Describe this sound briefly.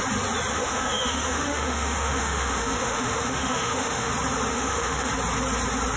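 A swarm of honey bees buzzing steadily around a hive box.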